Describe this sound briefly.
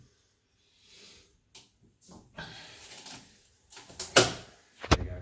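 A door handle and latch being worked by a robotic arm's gripper as the door is pulled open: a run of sharp clicks and knocks.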